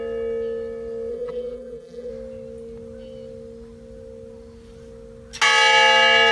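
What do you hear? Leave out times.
Large brass memorial bell tolling: the last stroke rings down.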